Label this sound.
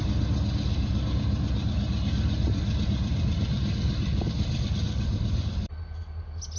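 diesel locomotive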